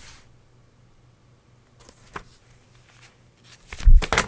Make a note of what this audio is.
Magazine Opening & Closing d7s
A magazine opening and closing and being tossed on the desk
Recorded through an SSL 2+ through pencil condenser
Closing, Magazine, Opening